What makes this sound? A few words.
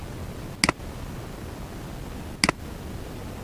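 computer mouse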